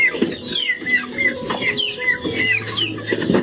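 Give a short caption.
Chickens clucking and cheeping.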